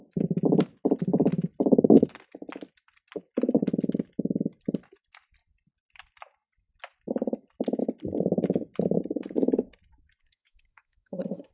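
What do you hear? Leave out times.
Croakers calling underwater, heard through a hydrophone.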